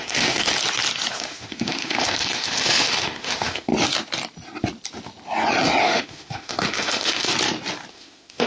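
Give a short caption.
Thin plastic shipping wrap around a cardboard box crinkling and tearing as hands pull it open, in irregular bursts with short pauses between them.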